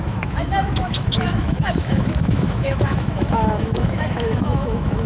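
New Forest pony's hooves striking the sand arena as it canters and jumps, a run of dull hoofbeats at an uneven rhythm, with indistinct voices in the background.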